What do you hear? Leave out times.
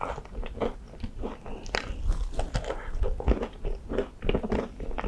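Hong Kong egg waffles being bitten and chewed: a dense run of crisp crunches and chewing clicks.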